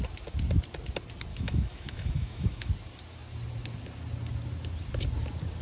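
Light, irregular taps and clicks of small tools and phone parts being handled on a work surface, then a steady low hum from about three and a half seconds in.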